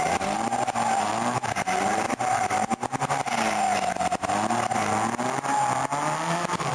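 Car engine revving up and down several times in quick succession as the car is driven hard through a driving-skill course, with tyres squealing steadily over it. Short crackles run through the sound.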